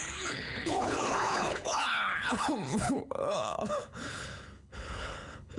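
A man's voice straining in repeated groans and grunts with rasping, breathy stretches between, acting out a violent bowel movement.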